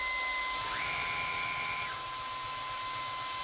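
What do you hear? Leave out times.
Lupe Pure cordless stick vacuum running: its motor whine rises as it switches on and settles to a steady high whine.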